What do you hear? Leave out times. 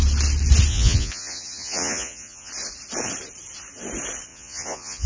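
Pine branches and dry brush being cut with a hand pruning tool.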